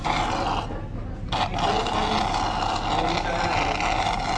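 Slurping the last drops of lassi through a straw from the bottom of a glass: a steady hissing, sucking noise of air and liquid drawn up together, with a short break about one and a half seconds in.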